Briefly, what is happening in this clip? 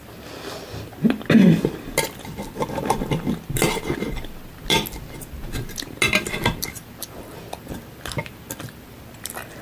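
Metal knife and fork clinking and scraping against a plate as food is cut and picked up, with chewing in between.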